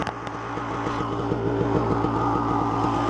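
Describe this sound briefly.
Yamaha YZ250 two-stroke single-cylinder dirt bike engine running at a steady pitch while riding.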